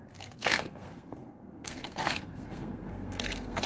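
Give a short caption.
Potting soil mixed with manure scooped by hand and dropped into a cut plastic-bottle pot: scattered crunches and clicks of soil and grit against plastic.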